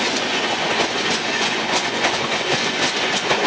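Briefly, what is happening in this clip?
Air-conditioned passenger coaches of an express train passing close by at speed, the wheels clattering over rail joints in a steady stream of clicks under a loud rush of noise.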